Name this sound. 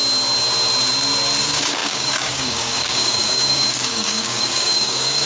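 vacuum cleaner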